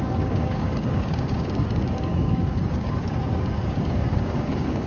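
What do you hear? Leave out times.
Motorcycle ride on a dirt track: low, rough noise of wind buffeting the microphone over the running engine, starting suddenly and holding steady throughout.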